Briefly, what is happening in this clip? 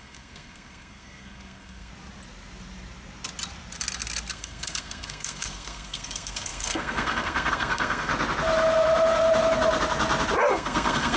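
Steam tank locomotive, the 1899 Taff Vale Railway O2, hauling coaches toward and past the listener.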